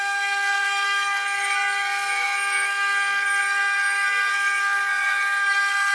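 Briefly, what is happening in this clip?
The spindle motors of a 12-head 4-axis CNC wood router running while carving wooden spindles: a steady whine made of several constant pitches over a light hiss of cutting.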